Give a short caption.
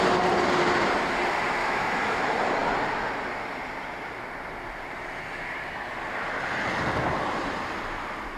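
Road traffic: vehicles passing one after another.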